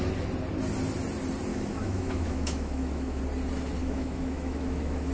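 Inside a moving city bus: the steady low drone of the engine with road noise, a hiss coming in about a second in and a single sharp click near the middle.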